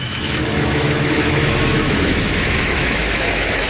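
Studio audience applauding and cheering, a steady loud wash of clapping with a few held voices in the first couple of seconds.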